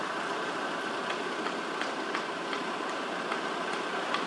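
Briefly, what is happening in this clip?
Road traffic in the background.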